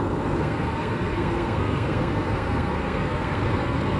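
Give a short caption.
Airbus A380's four turbofan engines at taxi power: a steady jet rumble and hiss with a faint steady whine, passing close by.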